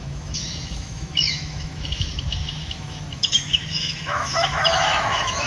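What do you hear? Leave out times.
Birds chirping, with roosters crowing now and then.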